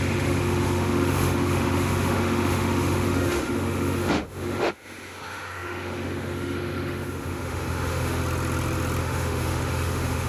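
Massey Ferguson 241 tractor's three-cylinder diesel engine running steadily. A little over three and a half seconds in, the sound drops away briefly with two sharp clicks, then the engine comes back and builds up over a couple of seconds.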